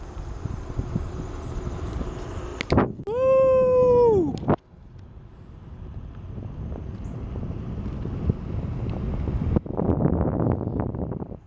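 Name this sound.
wind noise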